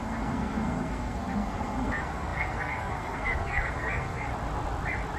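European bee-eaters calling: a run of short, repeated calls that come thicker from about two seconds in, over a steady low rumble.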